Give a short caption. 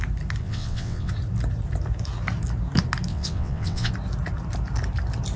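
Toy poodle mother licking and chewing at her newborn puppy: faint, irregular wet mouth clicks and smacks over a low steady hum.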